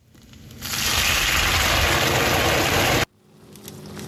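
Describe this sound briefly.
Frying pan of garlic, dried tomatoes and pasta in hot oil and liquid.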